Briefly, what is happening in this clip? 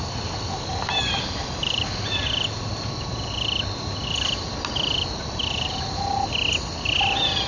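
Outdoor ambience of a steady high-pitched insect drone, with short bright chirps repeated in clusters and a few sharp clicks.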